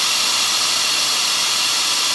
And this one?
Sound effects > Other mechanisms, engines, machines
A blender with a mechanical noise, vibrations, and buzzing, its blades spinning rapidly powered by the motor.